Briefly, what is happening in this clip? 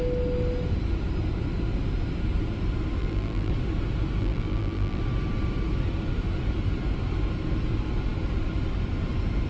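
Steady loud rumble of a Boeing 757-300 airliner's cabin noise, engines and airflow, heard from a window seat while descending on approach.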